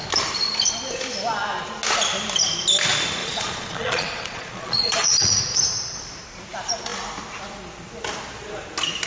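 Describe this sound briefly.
Badminton rally in an echoing sports hall: irregular sharp racket strikes on the shuttlecock and footfalls, with short high squeaks of court shoes on the wooden floor.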